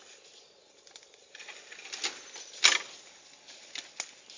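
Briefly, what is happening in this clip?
Machete chopping woody stems and brush.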